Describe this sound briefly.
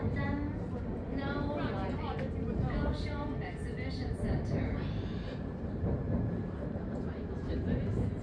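Light-rail tram running, heard from inside the car: a steady rumble of wheels on rail, with motor whine tones that hold and slowly slide in pitch.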